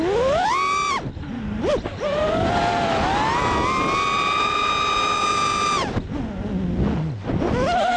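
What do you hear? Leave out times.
FPV freestyle quadcopter's electric motors and propellers whining, the pitch rising and falling with the throttle.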